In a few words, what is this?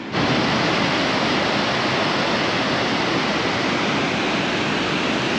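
waterfall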